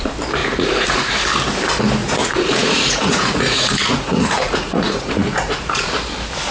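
Close-up mukbang eating sounds: wet chewing and lip-smacking on plantain fufu with ogbono and egusi soup, as a run of irregular short smacks and squelches, busiest in the middle.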